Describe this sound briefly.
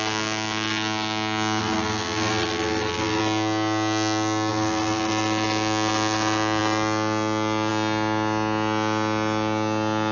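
Cruise ship's horn blowing one long, steady, unbroken blast, sounded to mark the arrival of the new year.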